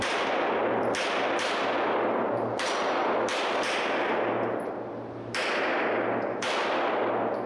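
Enhanced service pistol firing seven shots inside an indoor range, each crack ringing on with a long echo. The shots come in an uneven string, with a gap of about two seconds near the middle.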